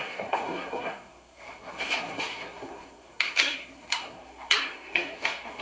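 Metal hardware clinking and knocking as a chassis-mount rear wing's brackets are bolted up by hand, with a few sharp clicks about three and a half to four and a half seconds in.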